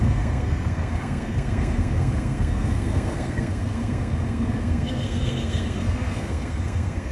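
In-cabin driving noise of a Hyundai i20 automatic: a steady low rumble of engine and tyres on the road as the car slows.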